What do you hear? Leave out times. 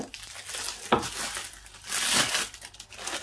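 Packaging being handled during an unboxing: wrapping tearing and crinkling, with irregular clicks and knocks from items being moved.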